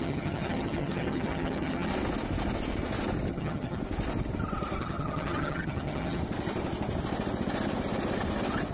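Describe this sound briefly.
Small walk-behind rice reaper's engine running steadily under load as the machine cuts and lays down rice stalks.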